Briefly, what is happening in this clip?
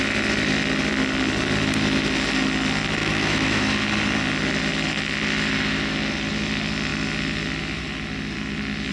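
Rotax 277 single-cylinder two-stroke engine and propeller of an Earthstar Laughing Gull ultralight running as it taxis.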